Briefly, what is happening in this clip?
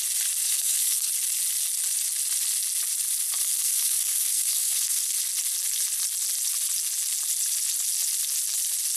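Scored pork belly strip sizzling and spitting in hot fat in a nonstick frying pan.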